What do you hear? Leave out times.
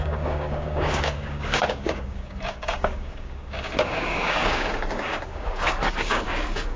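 Rubbing and clicking of a Trek Domane's carbon fork and headset parts being handled and slid out of the head tube, with a few sharp knocks.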